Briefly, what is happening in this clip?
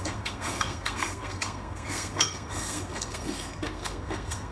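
Wooden chopsticks clicking and scraping against a ceramic rice bowl and plate as rice is scooped and eaten: a scatter of short clicks.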